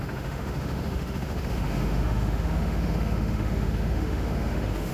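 Motorboat engine running steadily under way, its low hum growing somewhat louder about two seconds in and easing slightly near the end.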